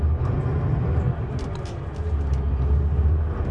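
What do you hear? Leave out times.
Interior of a Mercedes-Benz O560 Intouro coach on the move.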